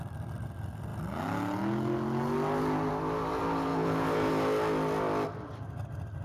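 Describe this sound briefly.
Dragster's V8 engine idling.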